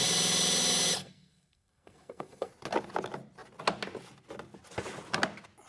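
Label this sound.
cordless drill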